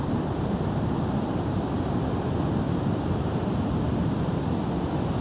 Unnamed Road, Prestatyn, UK - Reed Bed and Dunes, Lower Gronant
Late evening recording between reed beds and dunes at Gronant, Clwyd. Recorded on a Tascam DR-40 using the on-board microphones as a coincident pair with windshield.